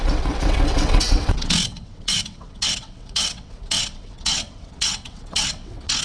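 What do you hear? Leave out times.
A steady low engine rumble with a few clicks.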